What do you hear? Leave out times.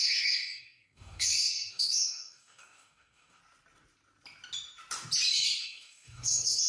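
Lovebirds chirping in loud, shrill bursts.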